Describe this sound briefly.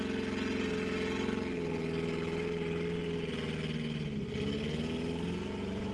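Off-road 4x4's engine running steadily under load, its pitch slowly drifting up and down.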